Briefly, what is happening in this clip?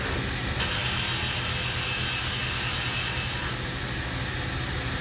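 OmniTurn GT-75 CNC lathe machining a paintball grip part under flood coolant.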